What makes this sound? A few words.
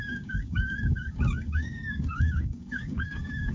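puppy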